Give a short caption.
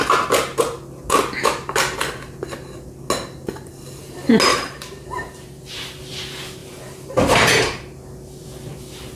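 Quick clinks and scrapes against a glass mixing bowl as sticky sourdough dough is worked out of it onto the counter.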